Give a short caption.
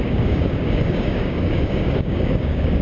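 Wind buffeting the microphone of a GoPro action camera on a road bike moving fast on a road, a steady low rumble.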